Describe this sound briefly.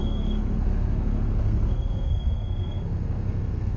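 Tecnam P2002JF's Rotax 912 four-cylinder engine running on in the climb after takeoff while giving only partial power, heard inside the cabin.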